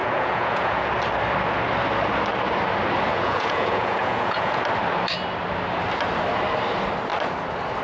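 Irregular light clicks and taps of metal hand tools and suspension parts being handled, about a dozen spread unevenly, over a steady background hiss.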